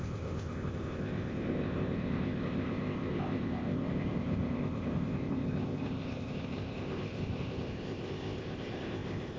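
Steady drone of an engine-driven fire pump feeding a charged fire hose, with the hiss of water spraying from the nozzle.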